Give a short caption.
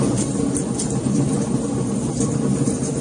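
Fireplace fire crackling: scattered sharp pops and snaps over a steady low rumble.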